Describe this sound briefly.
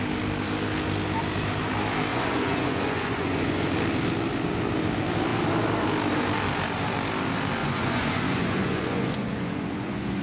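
Several small single-seat oval race cars running at race pace, their small engines buzzing together.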